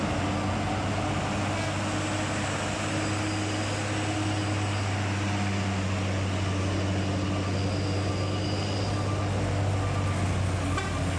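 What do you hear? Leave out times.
Heavy diesel truck engines running close by in slow, stop-and-go traffic, with a loud, steady low drone.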